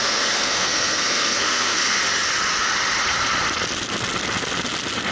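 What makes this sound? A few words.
airplane wind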